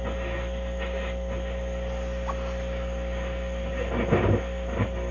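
Steady hum with light hiss from a vintage tube radio turned almost wide open, fed by a 1947 Pilot Pilotuner T601 FM tuner as its knob is turned. There are two brief louder bursts near the end. The tuner is barely picking up stations, which the owner suspects is down to weak tubes.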